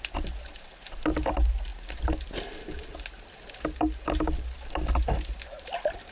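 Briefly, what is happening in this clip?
Underwater handling noise: irregular clicks and knocks of a speargun's shaft and a speared fish being handled close to the camera, over a low rumble of water moving around the camera housing.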